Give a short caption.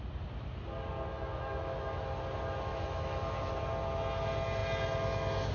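Freight locomotive air horn sounding a long chord.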